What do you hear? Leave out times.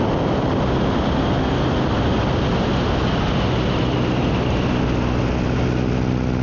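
Biplane engine and propeller running with a steady, many-toned drone in flight, heard from out on the wing.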